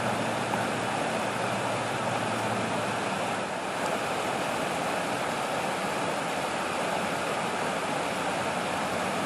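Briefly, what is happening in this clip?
Steady rushing of flowing stream water, with no duck calls heard.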